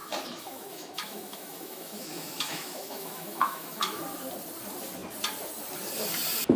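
Steady hiss with scattered light knocks and clicks from an actor moving about a stage among metal cabinets, stools and bowls, then a loud, noisy clatter near the end.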